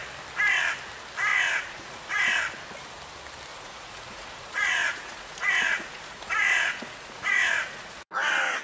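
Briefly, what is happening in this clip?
Crows cawing.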